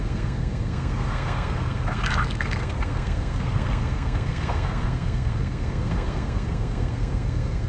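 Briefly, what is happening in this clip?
Calm sea lapping gently at a pebble shore, with a few soft splashes, over a steady low rumble.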